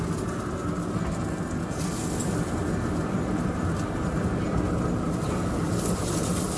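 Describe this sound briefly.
Pit Boss pellet grill running with a steady mechanical hum from its fan.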